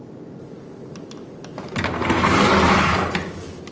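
A drafting machine's straight-edge sliding along its track across a drawing board: a few light clicks, then a rolling mechanical rattle that swells and fades over about a second and a half.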